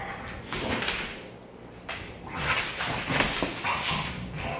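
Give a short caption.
A boxer dog playing with a toy.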